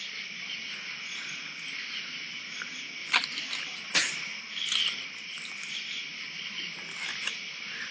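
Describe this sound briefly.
Steady night chorus of crickets and other insects, with scattered brief crisp clicks and rustles from lettuce leaves being handled and folded around food.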